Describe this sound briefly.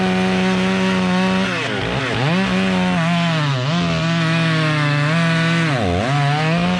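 Stihl 661 C two-stroke chainsaw bucking logs, running at high revs through a cut, its pitch dipping sharply several times as it bogs in the wood.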